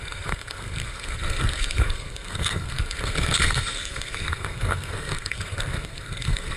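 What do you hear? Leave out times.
Skis running through deep powder snow on a steep descent.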